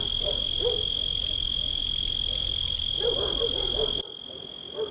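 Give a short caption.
Frogs croaking faintly in short, irregular calls over a steady high-pitched whine.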